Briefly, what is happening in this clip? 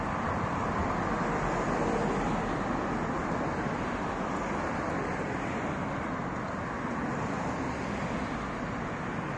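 Road traffic on a street beside the sidewalk.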